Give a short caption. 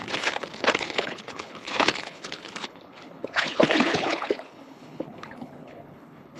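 A dog swimming and paddling through a shallow brackish pond.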